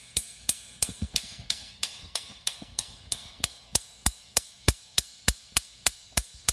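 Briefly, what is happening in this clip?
Hammer tapping the distributor drive gear onto its shaft on a 1969 Jaguar E-Type engine, driving it home.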